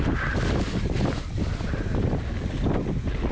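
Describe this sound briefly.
Enduro mountain bike ridden fast down a trail: wind rushing over the microphone and tyres rolling over dirt, with frequent small knocks and rattles from the bike over rough ground.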